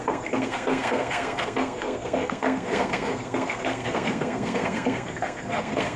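A small wire whisk beating barbecue sauce in a plastic bowl: rapid, uneven clicking and scraping of the wires against the bowl, with the liquid swishing.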